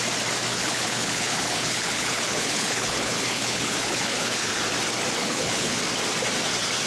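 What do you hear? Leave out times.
Steady rushing and splashing of water circulating through an aquarium's filter or pump, with a low steady hum underneath.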